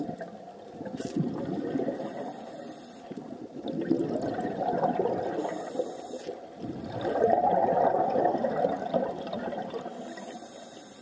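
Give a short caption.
Scuba regulator breathing heard underwater: a short hiss on each inhale.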